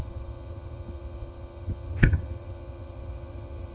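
Steady electrical mains hum and whine through a microphone and sound system, with one sharp knock a little over two seconds in.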